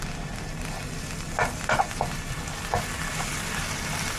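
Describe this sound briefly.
Minced garlic sizzling in hot oil in a nonstick frying pan.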